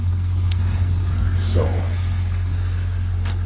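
A small engine idling steadily, a constant low hum that does not change pitch.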